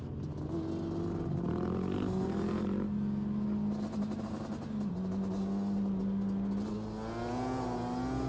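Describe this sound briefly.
Motorcycle engine pulling hard through the gears: the pitch climbs and drops back at each shift several times.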